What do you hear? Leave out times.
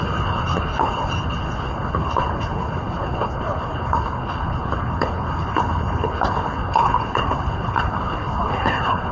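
A pickleball rally.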